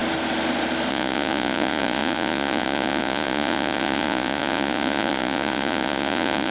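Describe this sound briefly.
Yanmar 3TNV84-T three-cylinder turbocharged diesel engine of a John Deere 3245C mower running steadily at a constant speed.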